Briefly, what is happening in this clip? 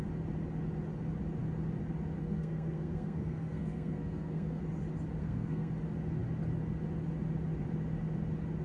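Steady cabin drone inside an Airbus A321 waiting on the ground with its engines idling: a strong low hum with a faint high whine over it.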